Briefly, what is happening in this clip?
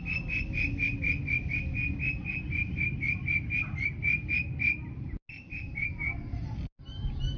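Birds calling in open country.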